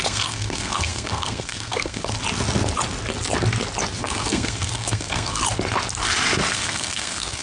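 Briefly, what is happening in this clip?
Close-miked chewing of crusty baguette, with crunches and crackles, over the sizzle of a steak on a hot stone grill.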